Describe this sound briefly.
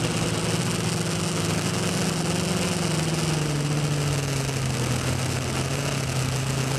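Quadcopter's four motors and propellers buzzing in flight, heard from a camera mounted on the craft.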